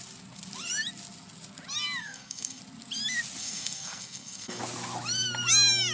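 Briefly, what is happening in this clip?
Young kittens mewing: high, thin mews that rise and fall, a few spaced ones.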